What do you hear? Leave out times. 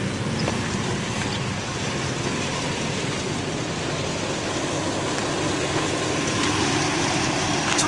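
Street traffic.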